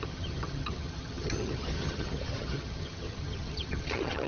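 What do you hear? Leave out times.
Water splashing at the surface in front of a barbel caller rod.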